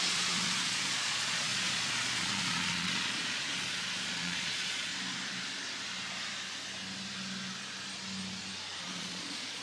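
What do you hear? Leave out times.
Mack EconoDyne turbocharged diesel engine idling.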